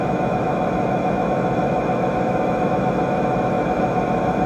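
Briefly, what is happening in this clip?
Airwindows Galactic2 reverb plugin with its Sustain set near full, its tail feeding back on itself into an endless drone of steady ringing tones that slowly swells louder.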